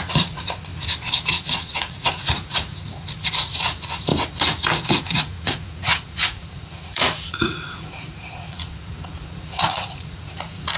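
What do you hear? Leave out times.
Light scratching and rubbing with many small irregular clicks and taps, and a few sharper clicks, as a newly fitted wall socket is cleaned by hand.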